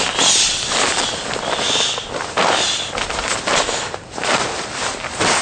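Nylon sleeping bag and camping pillow rustling as they are handled and the pillow is picked up, with a few sharp knocks along the way.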